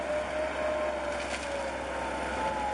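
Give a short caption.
Caterpillar D8 crawler dozer running under load as it tracks along dragging a crushed pickup truck caught on its rear ripper. Clanking tracks and scraping sheet metal, with a wavering high squeal and scattered sharp knocks.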